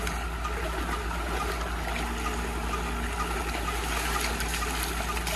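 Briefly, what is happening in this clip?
Steady rush of water flowing from a tubewell outlet pipe into a shallow irrigation channel, over a steady low hum.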